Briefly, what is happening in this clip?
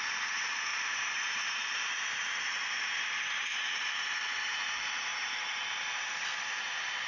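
HO-scale model diesel locomotive's Soundtraxx Tsunami sound decoder playing a running diesel engine sound through its small onboard speaker. The sound is steady.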